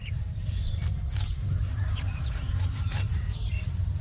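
Grass being pulled up by gloved hands, tearing and rustling in a few short snaps, over a steady low rumble. Faint bird chirps come near the start.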